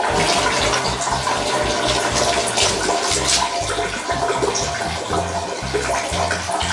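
Steady stream of liquid splashing into the water of a toilet bowl: the sound of someone urinating.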